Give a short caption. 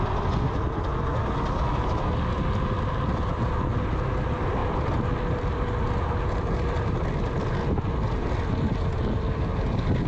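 Kaabo Wolf Warrior electric scooter being ridden, with off-road tyres: a steady rush of wind and tyre noise.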